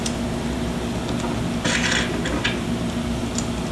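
Small brass nuts and lock washers being fitted by hand onto the threaded studs of a copper grounding strap: a scatter of light metallic clicks and a brief scrape about two seconds in, over a steady low hum.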